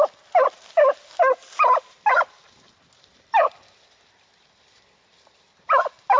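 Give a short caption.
Two young beagle hounds giving tongue as they run a marsh rabbit's scent line.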